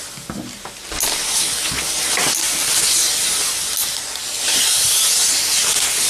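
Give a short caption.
A hose-fed steam iron being pushed over fabric.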